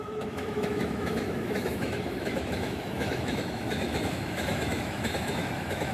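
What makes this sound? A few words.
freight train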